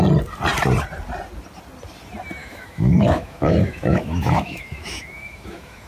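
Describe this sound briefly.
Large dogs, an English mastiff among them, growling in play while they wrestle.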